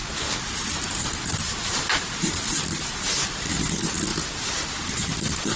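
Anglo Arms UK-legal slip-joint folding knife shaving curls off a wooden stick to make a feather stick: a series of faint, irregular scraping strokes of the blade along the wood.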